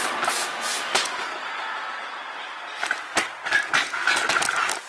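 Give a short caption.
Large cardboard box being shifted about.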